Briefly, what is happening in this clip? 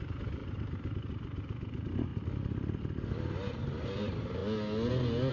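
KTM enduro dirt bike engine revving under load on a steep climb, its pitch rising and falling rapidly and repeatedly as the throttle is worked and the rear wheel fights for grip.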